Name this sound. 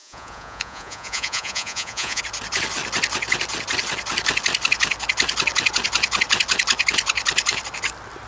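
ferro rod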